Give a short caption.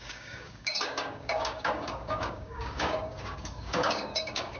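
Irregular clattering, clinks and knocks of hard objects being handled, with quieter handling noise between them.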